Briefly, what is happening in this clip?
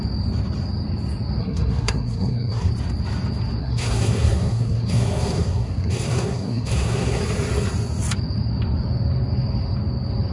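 Aerosol can of rust-proofing spray firing through a thin extension-wand tube into a door cavity.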